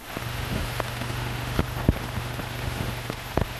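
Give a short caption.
Crackle and hiss of an old film soundtrack.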